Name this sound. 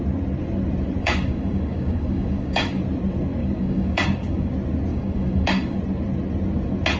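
metronome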